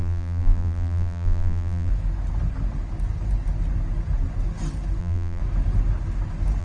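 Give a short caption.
Car driving along a road: a steady low rumble of engine and tyre noise, with a few brief sharp ticks.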